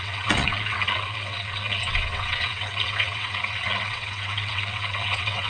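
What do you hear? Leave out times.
Water trickling steadily down the strands of a small plaster tabletop waterfall fountain into its basin, with a steady low hum underneath and a few faint ticks.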